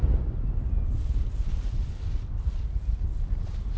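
Airflow buffeting the microphone of a harness-mounted camera on a paraglider in its final glide to land: a loud, steady low rumble that rises and falls.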